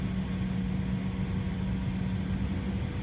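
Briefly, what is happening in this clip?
Cabin sound of an Embraer ERJ-175's General Electric CF34 turbofans at taxi power, heard over the wing.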